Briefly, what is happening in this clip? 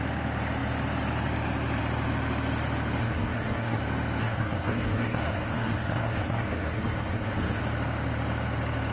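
Tractor diesel engine running steadily under load, powering a PTO-driven bund former that cuts and shapes a mud ridge along a flooded paddy field.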